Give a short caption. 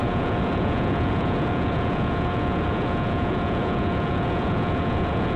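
Radio-controlled model airplane's motor and propeller running steadily in flight, heard up close from a camera mounted on the plane: a steady whine over a loud rush of air.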